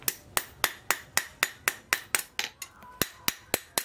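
Hand hammer striking a steel knife blade, forged from a tractor plough disc, on a steel post anvil: a steady run of sharp, ringing metal-on-metal strikes, about four a second, with a short pause about three seconds in.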